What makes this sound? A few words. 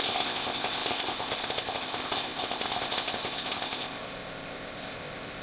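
hookah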